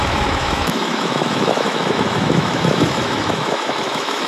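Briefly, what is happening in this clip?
Distant jet airliner engine noise.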